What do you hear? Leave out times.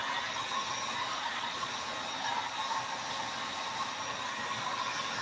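Handheld hair dryer running on its high setting: a steady rush of air with a motor whine, swelling and fading slightly as it is swept over the paper.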